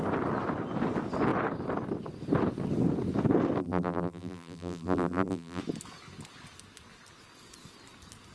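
Footsteps on a paved path, shuffling and uneven, stopping about five and a half seconds in.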